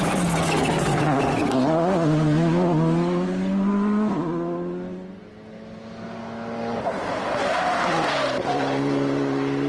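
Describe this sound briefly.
Rally car engines at full throttle, several cars in turn. Each engine note climbs as the car accelerates, drops back at each gear change and falls away as the car slows for corners.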